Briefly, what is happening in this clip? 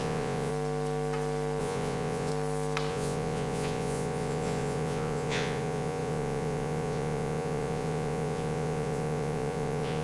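Steady electrical mains hum made of several layered tones.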